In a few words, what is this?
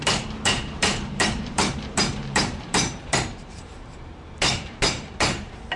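hammer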